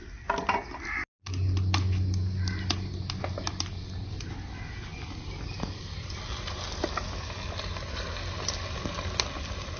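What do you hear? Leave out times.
Marinated, batter-coated chicken pieces deep-frying in hot oil in an aluminium karahi, with a steady sizzle full of sharp crackles and pops as pieces are dropped in and stirred.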